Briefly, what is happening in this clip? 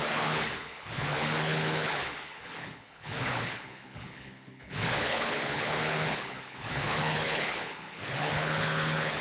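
Makita rotary hammer with a flat chisel bit hammering gypsum plaster off a wall.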